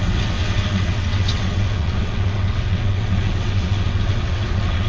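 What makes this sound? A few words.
combine harvester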